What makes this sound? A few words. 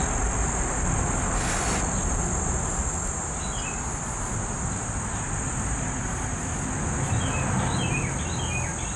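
spinning wheel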